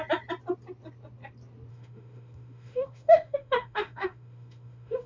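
Women laughing in short, chopped runs of giggles: one right at the start that trails off, then more about two and a half and four and a half seconds in. A faint steady low hum runs underneath.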